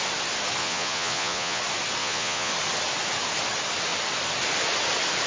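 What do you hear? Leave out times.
Steady rush of flowing water from a forest stream or waterfall, an even hiss that holds unchanged throughout.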